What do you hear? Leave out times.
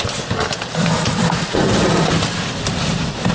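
Cardboard box being handled: faint rustling with a few sharp, light clicks and taps scattered through it.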